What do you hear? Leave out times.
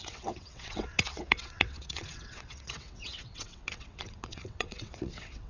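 Salted, steamed lemon pieces being stirred in a glass bowl with a white plastic scraper.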